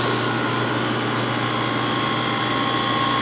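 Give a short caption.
Sony AV-3400 half-inch open-reel video recorder running with its cover off: a steady mechanical whine with several held tones from its motors, rotating head drum and capstan.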